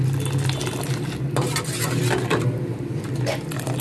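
A metal ladle stirring and scooping milk in a steel pan, knocking against the pan a few times, over a steady low hum.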